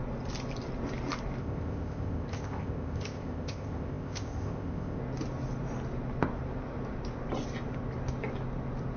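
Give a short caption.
A spatula folds thick gelato and chocolate pieces in a stainless-steel bowl: soft squishing with scattered light scrapes and taps against the bowl.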